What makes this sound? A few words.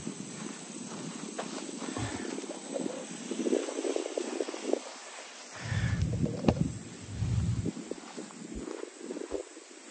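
wind noise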